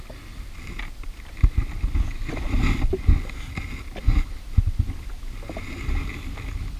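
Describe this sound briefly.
Small waves lapping and slapping against the hull of an anchored fishing jet ski, with scattered knocks and thumps.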